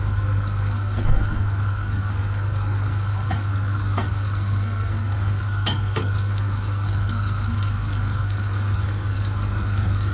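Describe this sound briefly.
Butter melting in a frying pan over a gas burner, sizzling with a fine crackle that grows louder and denser as the butter starts to foam. A steady low hum runs underneath, with a few light knocks.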